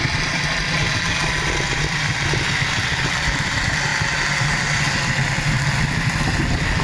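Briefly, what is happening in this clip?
Underwater sound picked up by a submerged camera.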